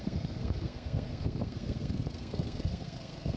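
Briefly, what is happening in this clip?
Small engine running steadily, driving the homemade paddle wheel of a pontoon boat, heard under a rough low rumble.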